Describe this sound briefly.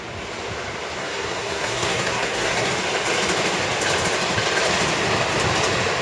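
A train passing along the tracks.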